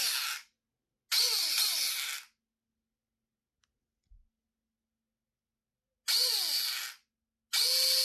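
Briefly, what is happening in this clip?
Bare airsoft AEG V2 gearbox with helical gears, shimmed and sprung for an M160 spring, run by its motor in bursts as the trigger is pulled: the motor and gears whine, some bursts steady, others dipping in pitch again and again as each cycle compresses the spring.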